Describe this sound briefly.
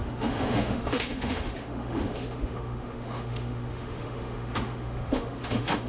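Hands scraping, rustling and clicking at the taped styrofoam lid of an insulated fish-shipping box.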